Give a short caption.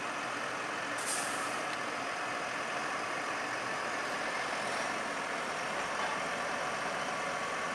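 Case IH tractor's diesel engine running steadily while the hydraulic ram of its tipping trailer raises the body to unload maize silage.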